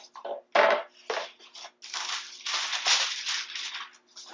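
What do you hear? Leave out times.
Cardboard packaging rustling and scraping as flat-pack particleboard shelf panels are slid out of their box and laid on a tile floor, with a few sharp knocks as panels are set down.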